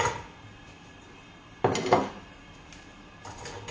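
Kitchen utensils clattering against dishes and a wooden cutting board. There are two sharp, ringing knocks about two seconds apart, with faint handling noise near the end.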